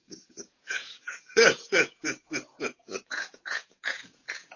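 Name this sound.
laughter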